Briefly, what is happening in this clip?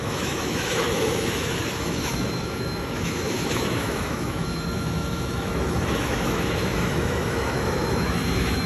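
Vacuum cleaner running steadily while its hose nozzle sucks spotted lanternflies off tree bark, a constant motor whine and rush of air that grows brighter and hissier a couple of times as the nozzle moves over the trunk.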